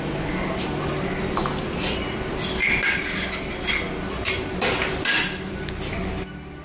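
Metal kitchen utensils and pots clinking and knocking: a string of sharp clinks over a steady low hum. The clatter stops about six and a half seconds in.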